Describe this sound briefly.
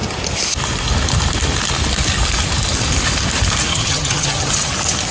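Open wood fire crackling and popping under a pan of minced meat.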